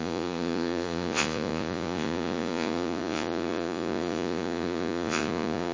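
Foot-operated metal stretcher working a 20-ounce cold-rolled copper standing-seam pan, its jaws giving a few sharp clicks, the loudest about a second in. A steady low mechanical hum runs underneath.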